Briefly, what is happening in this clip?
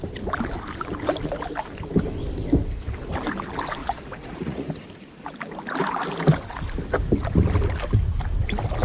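Kayak paddling: repeated paddle strokes dipping and splashing in the lake water.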